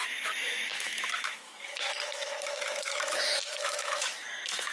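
Small stones clicking and knocking against a wooden toy truck and the rock under it as they are handled in its cargo box: a quick, irregular series of light taps.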